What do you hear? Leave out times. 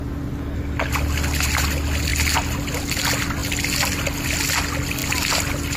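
Shallow pond water splashing over and over at the edge of a cast net being hauled in.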